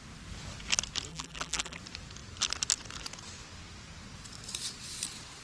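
Foil pouch of nabe soup base crinkling in several short bursts as it is squeezed out, over a steady low rumble.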